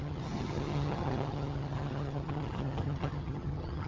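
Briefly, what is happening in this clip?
Steady low rumble of a fishing boat's engine running, with wind on the microphone and a few light clicks.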